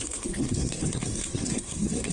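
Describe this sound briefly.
Battered fish pieces (fish bajji in gram-flour batter) deep-frying in hot oil in an aluminium kadai: a steady sizzle with fine, continual crackling.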